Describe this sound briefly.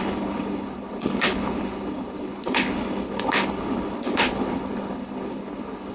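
Clicking of a computer pointing-device button, about fourteen sharp clicks at irregular intervals, each a quick double tick of press and release. A faint steady hum lies beneath.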